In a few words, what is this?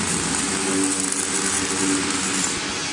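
metalworking tool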